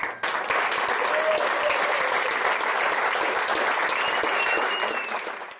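Small audience applauding, breaking out just after the start and cutting off abruptly near the end.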